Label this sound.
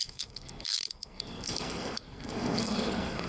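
handcuffs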